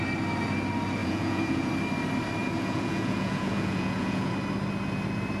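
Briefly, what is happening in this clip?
SANY motor grader's diesel engine running steadily as its blade spreads gravel, with a steady high-pitched whine over the engine note.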